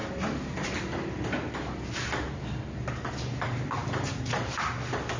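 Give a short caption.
Table tennis rally.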